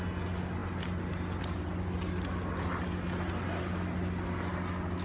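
A steady low mechanical hum, like an engine or motor running, with faint scattered clicks over it.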